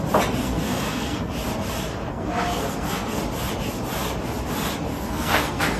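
Whiteboard eraser rubbing across a whiteboard, wiping off marker writing in repeated strokes.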